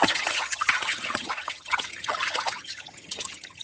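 Shallow creek water trickling and splashing as a young coonhound wades into it, with a patter of small irregular splashes.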